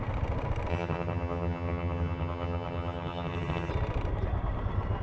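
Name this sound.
motorcycle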